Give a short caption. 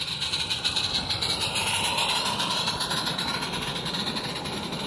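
16mm-scale model of the narrow-gauge steam locomotive Countess hauling a train of freight wagons past at close range: rapid, even chuffing together with the wagons' wheels rumbling and clicking on the track. It grows louder as the train comes near, eases briefly.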